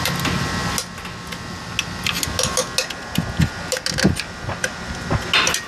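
Irregular light clicks and small rattles of hands handling wires and fitting the terminal cover back onto an air-conditioner compressor's electrical terminals, with a brief rustle near the end.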